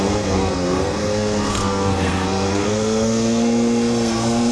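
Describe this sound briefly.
Snowmobile engine running under throttle while riding over snow.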